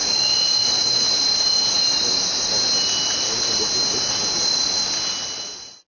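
Steady chorus of forest insects: a continuous high-pitched buzzing hiss with a held whine and fainter chirping tones coming and going. It fades away shortly before the end.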